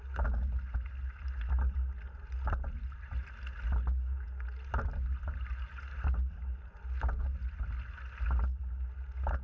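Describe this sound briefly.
Fluidesign single rowing scull under way: water rushes along the hull, with sharp knocks from the oars and oarlocks recurring with each stroke, over a steady low rumble.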